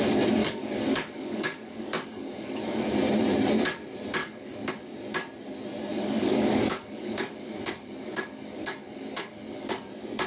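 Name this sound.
hammer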